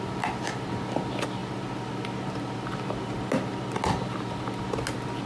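Short sharp clicks and taps as a hard drive's metal top cover is prised loose from its case, with two louder clicks a little past halfway.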